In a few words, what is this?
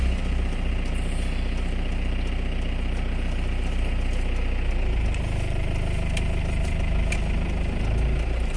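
car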